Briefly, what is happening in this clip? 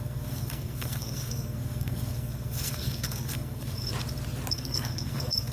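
A kitten's small collar bell jingling lightly on and off as the kitten rolls and paws inside a woven seagrass basket, with scratchy rustles and scattered clicks of claws on the weave.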